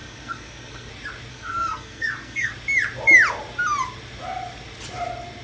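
A seven-week-old puppy whimpering: a run of about eight short, high whines that each fall in pitch, loudest about three seconds in, followed by two lower, softer whines.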